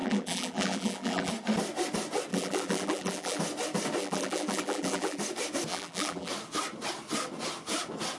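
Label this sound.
hand saw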